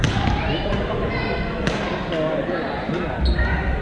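Badminton rackets striking shuttlecocks: two sharp cracks, one just after the start and one a little before the middle, with fainter hits from other courts, over the chatter of players in a large, echoing sports hall.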